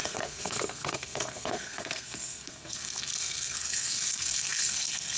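Potato and carrot chunks dropped into a cast-iron Dutch oven of beef stew: a quick run of knocks and splashes for about two and a half seconds, then a steady hiss of liquid from the pot that grows a little louder.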